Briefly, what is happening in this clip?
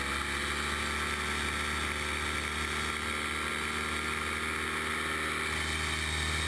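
Paramotor engine and propeller running steadily in flight.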